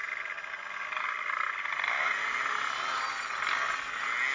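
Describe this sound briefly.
A pack of small Kymco 50cc scooter engines running and revving together at a race start, a dense high buzz with many pitches rising and falling at once.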